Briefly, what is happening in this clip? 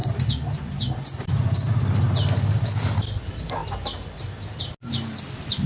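A bird calling.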